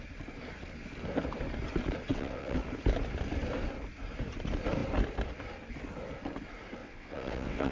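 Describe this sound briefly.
Mountain bike riding a rough, rocky trail: continuous tyre rumble and crunch over stones and roots, with a constant run of knocks and rattles from the bike's chain and frame, heard close from a mounted action camera.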